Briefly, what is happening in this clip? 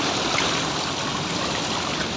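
Swimming-pool water splashing and lapping close to the microphone as a swimmer goes under and kicks.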